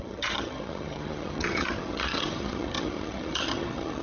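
Computer keyboard being typed on: a few keystroke clicks in small groups spaced about a second apart.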